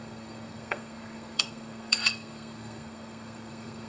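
Three light clinks of a metal spoon within about two seconds, over a steady low hum.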